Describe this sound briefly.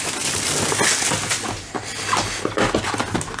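Trading-card box packaging being torn open: tearing and crinkling in repeated short bursts.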